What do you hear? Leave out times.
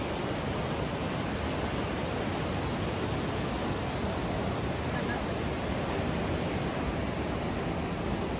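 Steady rushing of river rapids pouring over boulders in a narrow rock gorge, an even, unbroken noise.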